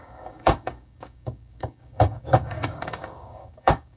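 A scoring tool drawn along the groove of a score board, pressing a fold line into a manila file folder: a soft scrape broken by a string of sharp clicks and taps. The sharpest clicks come about two-thirds of a second in and just before the end.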